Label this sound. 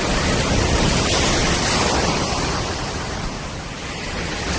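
ocean waves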